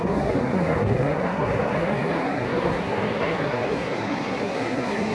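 Ocean surf washing onto a sandy beach, a steady, unbroken rush of waves.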